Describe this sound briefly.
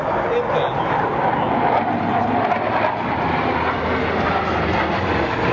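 Jet engines of a formation of F-16 fighters flying aerobatics with smoke on: a loud, steady roar that holds without a break.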